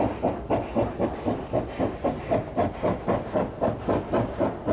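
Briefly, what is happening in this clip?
JS class 2-8-2 steam locomotive chuffing steadily.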